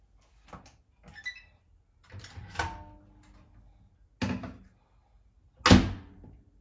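Built-in Siemens microwave oven being opened, loaded and shut: a series of knocks and clunks, with a short ringing clink about two and a half seconds in and the loudest thunk about five and a half seconds in.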